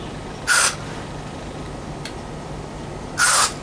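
Aerosol contact cleaner sprayed through its extension tube into a dirty volume-control potentiometer, in two short hissing bursts: one just under a second in, the other about three and a half seconds in. A faint click comes between them.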